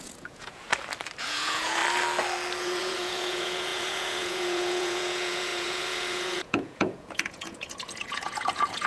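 Electric toothbrush buzzing during tooth brushing: its hum rises briefly in pitch as it switches on about a second in, holds steady for about five seconds, then cuts off suddenly. Afterwards water splashes and trickles as it is poured from a plastic bottle into a flask.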